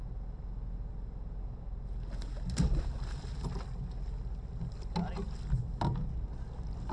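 Electrofishing boat's motor running with a steady low drone. Several short, sharp knocks come through from about two seconds in.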